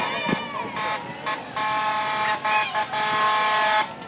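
Vehicle horn sounding in a few short blasts, then held in one long steady blast that runs for about two seconds near the end.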